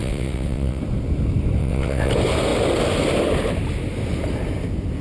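Wind rumbling on the microphone over small surf washing on the shore, with a louder wash of hiss for about a second around two and a half to three and a half seconds in.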